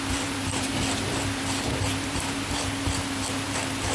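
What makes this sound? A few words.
bicycle hub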